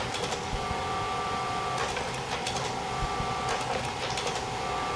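Projector running with a steady motor and fan hum, clicking mechanically several times as it is advanced through blank frames toward the next picture.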